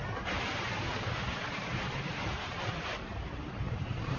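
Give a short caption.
Busy street background of low rumble and distant voices.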